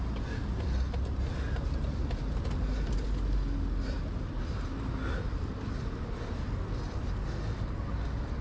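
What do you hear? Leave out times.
City street traffic heard from a moving bicycle, with a steady low rumble of wind on the microphone.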